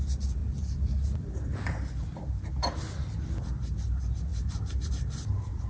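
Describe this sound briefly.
A cloth rubbing and polishing small brass parts, faint and scratchy, with a couple of light clicks of the brass pieces on the wooden bench over a low steady hum.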